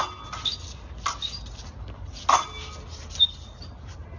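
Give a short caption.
Steel practice swords clashing in sparring: sharp metallic clinks with a brief ring, in flurries of several strikes.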